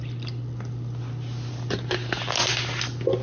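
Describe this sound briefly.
Wire whisk beating a thin batter in a glass bowl, its wires clicking rapidly against the glass in two spells.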